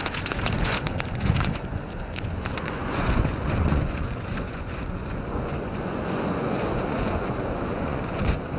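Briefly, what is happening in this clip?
Storm wind gusting hard and buffeting the microphone, with rain and breaking storm-surge waves.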